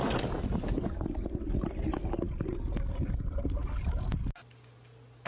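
Water sloshing and splashing with a heavy low rumble and many small clicks. It cuts off abruptly about four seconds in, leaving only a faint steady hum.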